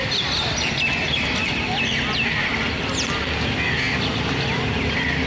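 Birds chirping, with many short calls scattered throughout, over a steady low background rumble and a faint hum that grows slightly stronger about halfway through.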